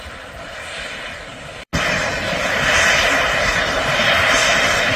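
Mount Washington Cog Railway coal-fired steam locomotive working uphill, a steady noise of chuffing and steam. It breaks off for a moment about two seconds in and comes back much louder and closer.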